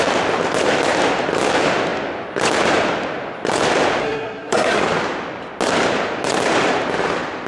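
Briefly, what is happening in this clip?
Consumer firework battery cakes firing a continuous barrage: a dense, rapid run of bangs from launched shots and bursting shells.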